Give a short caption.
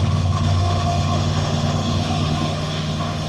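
Honda NC750X DCT motorcycle's parallel-twin engine running on the move, a steady low hum over road and wind noise.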